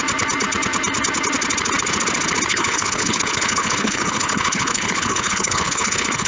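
Sphere-O-Bot egg-painting robot's NEMA 17 stepper motors (17HS15-1704S on A4988 drivers) running as it draws on the egg: a steady, rapid buzzing chatter of steps. A single sharp click comes about four seconds in.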